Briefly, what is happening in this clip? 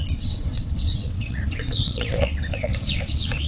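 Wood campfire crackling, with irregular sharp pops scattered throughout over a low steady rumble and a thin steady high tone.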